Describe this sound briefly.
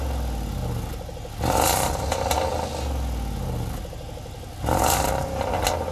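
Jaguar F-Pace SVR's supercharged 5.0-litre V8 heard at the tailpipes, blipped through about five free revs that each rise and fall away. After a break, the engine is started, flares, and settles into a steady fast idle.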